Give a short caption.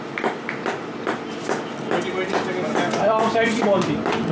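People talking.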